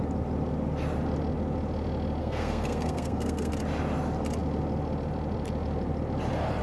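Boat engine running with a steady low hum and rumble, under wash of water; several short bursts of hiss come and go over it.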